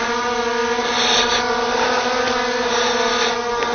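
Skydio 2 quadcopter drone's propellers buzzing steadily at one pitch as it hovers and follows, with a couple of brief rustles.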